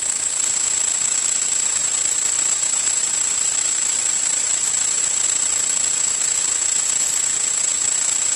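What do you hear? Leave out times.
Steady hiss of radio static with a constant thin high whistle, from the audio channel of an analog 1.2 GHz FPV video downlink as recorded at the ground receiver.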